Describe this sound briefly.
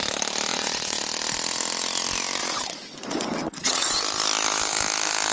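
Electric demolition hammer (jackhammer) chiselling into an old concrete sidewalk slab.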